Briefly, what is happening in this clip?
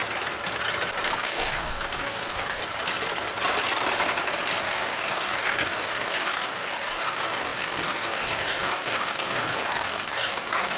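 Lego Great Ball Contraption modules running: a dense, continuous clatter of small plastic balls rolling, dropping and knocking through Lego Technic lifts and tracks, over the steady whir of the Lego motors and gears driving them.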